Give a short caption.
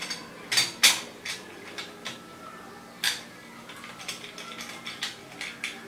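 Irregular clicks, light knocks and scrapes of a screwdriver against a plastic wall light switch as its mounting screw is backed out and the switch is worked loose from the box.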